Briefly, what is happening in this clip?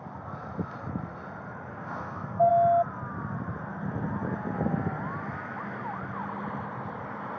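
Several emergency-vehicle sirens wailing at once, their rising and falling tones overlapping.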